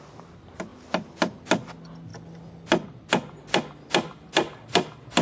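Hammer driving a nail into a wooden frame pole: four quick blows, a pause of about a second, then a steady run of blows about two and a half a second.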